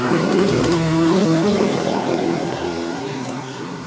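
A motor vehicle's engine passing by, growing louder to a peak about a second or two in and then slowly fading.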